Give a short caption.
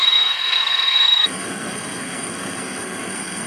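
Turbofan engines of large jet aircraft running at ground idle with a steady high whine.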